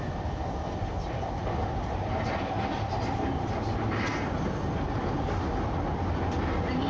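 Yamanote Line commuter train running, heard from inside the carriage: a steady rumble of wheels on the rails with a few faint clicks.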